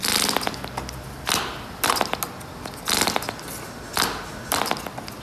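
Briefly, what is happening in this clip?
Elfin 149-copy model diesel engine being hand-started by flicking its propeller with a finger.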